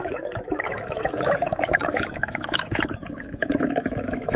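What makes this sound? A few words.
underwater bubbles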